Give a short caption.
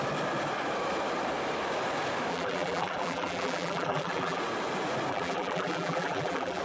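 Electric freight train passing close by at speed.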